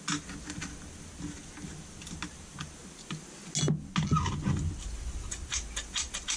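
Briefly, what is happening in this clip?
Irregular light clicks and taps of metal parts as a Holley 4150 aluminium carburettor throttle baseplate and its linkage are handled on a workbench.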